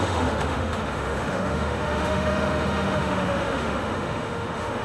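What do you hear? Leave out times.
A farm tractor's diesel engine runs a rear-mounted rotary pit digger cutting round planting pits in soil.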